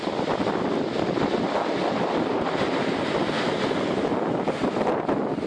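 Sea surf breaking on a shingle beach: a continuous wash of foaming waves with the crackling rattle of pebbles being dragged in the water.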